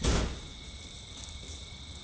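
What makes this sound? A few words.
car door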